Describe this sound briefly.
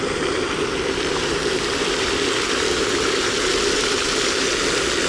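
A steady, even rushing noise that does not change.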